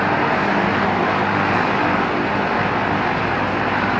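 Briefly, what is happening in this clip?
Steady running noise of aircraft engines on a flight line.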